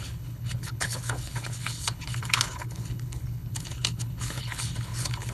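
Paper pages and card tags of a handmade junk journal being turned and handled: scattered rustles and light taps, over a low steady hum.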